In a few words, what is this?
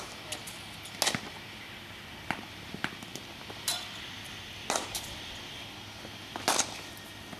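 cricket bat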